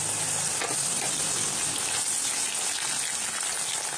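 Raisins deep-frying in hot oil in a kadai: a steady sizzling hiss of bubbling oil, with a few light clicks.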